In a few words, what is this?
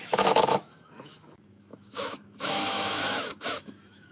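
cordless drill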